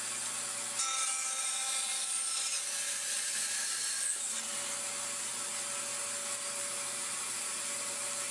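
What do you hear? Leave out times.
Power saw running steadily while wood is fed through it.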